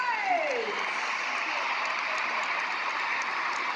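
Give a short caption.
Large arena crowd applauding and cheering in a steady wash of clapping.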